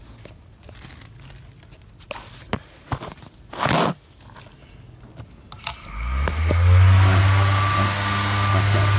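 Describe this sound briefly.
A few light clicks and a brief rustle of handling.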